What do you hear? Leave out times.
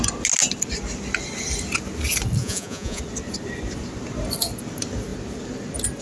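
Small handling clicks and taps on a workbench.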